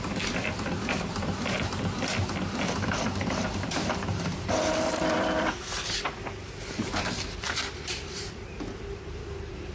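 Epson L3110 inkjet printer printing a test page: the print-head carriage running back and forth with rapid clicks and the paper feeding. A short steady motor whine about four and a half seconds in, then quieter clicks as the page comes out.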